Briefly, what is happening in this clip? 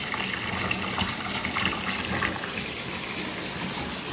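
Bathtub faucet running steadily, a stream of water pouring into a jetted tub partly filled with foamy water.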